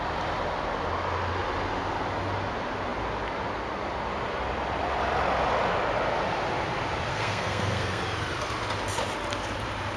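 Road traffic noise from a street, with a vehicle passing that swells to its loudest about halfway through, over a low rumble. A few faint clicks near the end.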